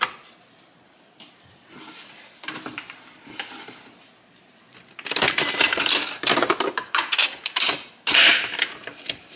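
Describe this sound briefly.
Clicks and clattering of hands handling a Nespresso capsule coffee machine and a glass.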